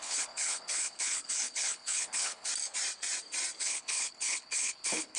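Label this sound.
spray paint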